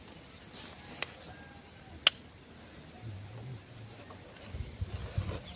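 A cricket-like insect chirping steadily, about two short high chirps a second, with a few sharp clicks and a low rumble building in the second half.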